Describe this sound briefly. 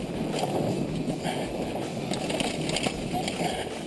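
Downhill mountain bike running fast down a dirt forest trail, heard from a GoPro on the bike: a steady rush of wind and tyre noise with scattered knocks and rattles as the bike hits roots and bumps.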